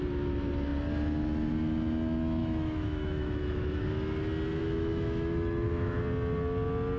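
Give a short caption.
Aprilia Tuono V4 motorcycle's V4 engine under way, heard with wind rushing over a helmet-mounted mic.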